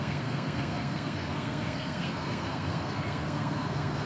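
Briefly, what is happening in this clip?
Wenhu line rubber-tyred metro train running on the elevated track: a low mechanical hum that surges louder several times.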